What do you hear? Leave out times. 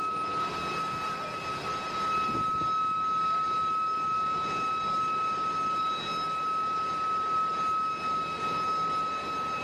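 Heavy truck engine running steadily, with a constant high whine over a rushing roar.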